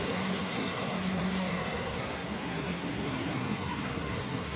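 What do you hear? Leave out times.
Diesel multiple-unit passenger train pulling out of the station. Its underfloor diesel engines run with a steady hum and the wheels rumble on the rails.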